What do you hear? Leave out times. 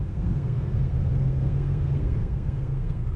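Toyota Tacoma pickup driving along a dirt trail: a loud, steady low engine drone over a rumble, its pitch shifting slightly a few times.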